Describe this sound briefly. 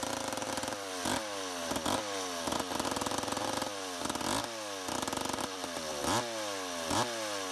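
Large vintage two-stroke felling chainsaw running.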